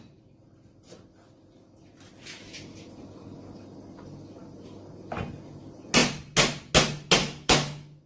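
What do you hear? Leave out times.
Kitchen knife chopping lemongrass stalks on a thick round wooden cutting board.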